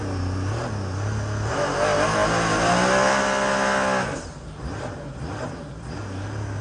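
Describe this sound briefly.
Jet ski engine running under way, with water rushing past.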